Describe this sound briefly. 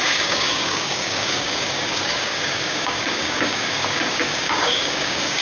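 Chicken pieces in spice masala sizzling in an aluminium pressure cooker over a raised flame. A spatula stirs them, with a steady frying hiss and scattered sharp clicks and scrapes where it knocks against the pot.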